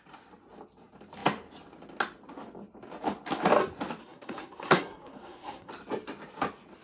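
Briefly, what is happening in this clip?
Hands wrestling a cardboard packing insert out of a plastic L.O.L. Surprise O.M.G. Glamper toy camper.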